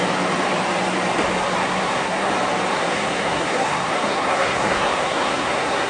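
Canister vacuum cleaner running steadily: a constant motor hum under a rush of air.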